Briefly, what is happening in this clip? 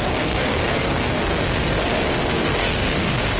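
RS-25 liquid-hydrogen/liquid-oxygen rocket engine firing on a test stand.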